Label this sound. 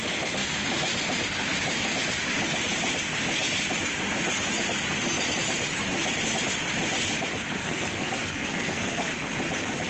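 freight train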